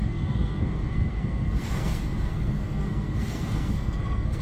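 Steady low rumble of road traffic and idling engines, heard from inside a parked car with its rear hatch open.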